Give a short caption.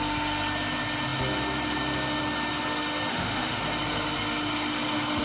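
CNC router's HQD spindle running at speed with a steady whine, its bit carving a relief into a wood panel with a constant cutting noise.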